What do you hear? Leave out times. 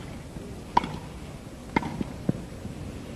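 Tennis ball being struck back and forth in a rally.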